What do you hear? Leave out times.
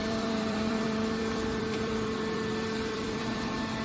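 Hydraulic scrap iron baler running, its hydraulic pump unit humming steadily.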